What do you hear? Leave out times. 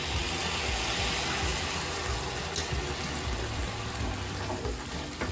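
Marinated chicken pieces sizzling as they are spooned into hot oil with fried onions.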